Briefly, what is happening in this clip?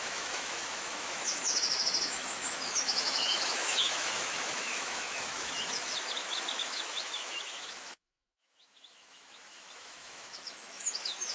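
Birds chirping and trilling over a steady outdoor hiss.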